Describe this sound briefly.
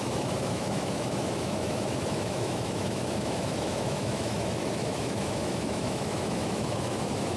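A mountain stream rushing and splashing over a small rocky cascade.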